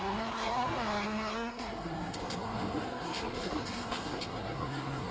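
Rally car engine revving hard, its pitch rising and falling as the car drives past; after about two seconds the sound switches to inside a rally car, the engine running under load with a rough, steady drone and several sharp knocks.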